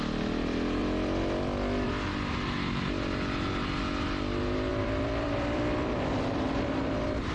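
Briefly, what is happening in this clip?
KTM 690 SMC R's single-cylinder engine through a full LeoVince exhaust, under way on a winding road. The engine note climbs as the throttle opens and drops away again, over and over, over a steady rush of wind.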